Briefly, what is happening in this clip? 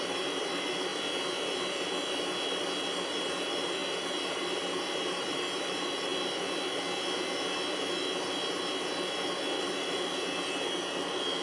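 Electric hand mixer running steadily, its beaters whipping cream.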